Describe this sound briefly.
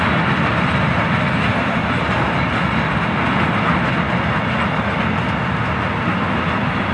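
Long freight train of covered hopper wagons rolling past on the near track: steady wheel-on-rail noise that grows slightly louder.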